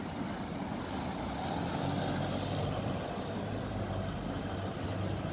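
Road traffic: a motor vehicle's engine running steadily, with a brief rising high-pitched squeal about two seconds in.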